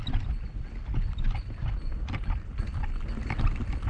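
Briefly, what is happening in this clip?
Mountain bike rolling fast down a dirt singletrack: tyres on dirt and the bike's chain and frame rattling, with many quick clicks and knocks over the bumps, over a steady low rumble.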